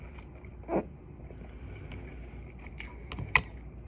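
A metal fork clicking a few times against a glass bowl while picking up noodles, with a sharp clink near the end.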